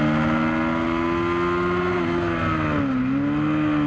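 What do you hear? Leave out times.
Honda CB500 motorcycle engine running hard at high revs on track. The note holds high for long stretches, drops sharply and climbs back several times as the rider shifts gear and slows for corners.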